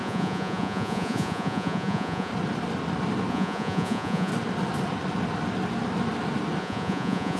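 Steady low hum and hiss of background room noise, with a few faint ticks.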